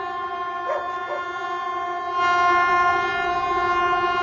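Civil-defence warning siren sounding one steady, unwavering tone, growing louder about halfway through.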